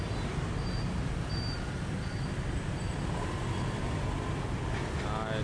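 Steady low rumble of dense motorbike and car traffic crossing a busy city intersection, an unbroken wash of engine and tyre noise with no single vehicle standing out.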